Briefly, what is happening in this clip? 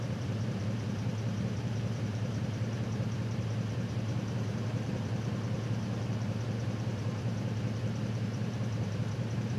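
Truck engine idling steadily, an even low hum that never changes in pitch or level.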